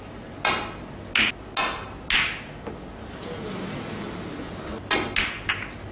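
Sharp clacks of snooker balls: the cue tip striking the cue ball and the balls knocking into each other. Four clacks come in the first two and a half seconds and three more about five seconds in, as the cue ball cannons into the pack of reds.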